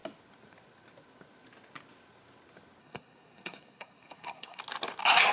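A few light clicks and taps of trading cards being handled, then a foil card-pack wrapper crinkling, loud and dense, in the last second or so as the next pack comes out of the box.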